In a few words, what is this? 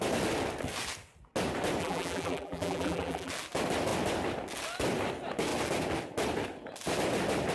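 fireworks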